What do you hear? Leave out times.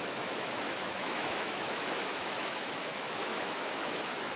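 Ocean waves breaking and surf washing in close to shore, a steady rushing noise.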